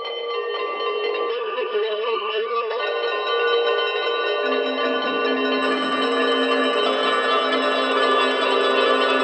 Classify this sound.
Sound effects > Other mechanisms, engines, machines